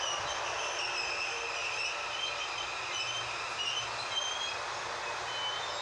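CAF series 7000 electric multiple unit rolling slowly into the platform and braking to a stop, its running noise steady, with thin, wavering high-pitched squeals from the brakes and wheels on and off throughout.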